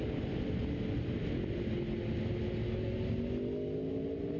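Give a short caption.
Motorcycle engine heard from on board while riding.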